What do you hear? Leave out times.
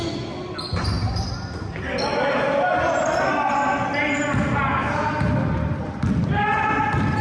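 Basketball game in a large sports hall: the ball bouncing on the court with repeated sharp knocks, shoes squeaking briefly, and players' voices calling out, all echoing in the hall.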